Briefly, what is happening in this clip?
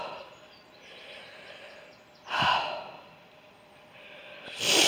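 A man's heavy breathing.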